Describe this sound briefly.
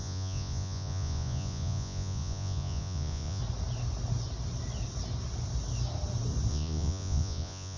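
Insects trilling steadily.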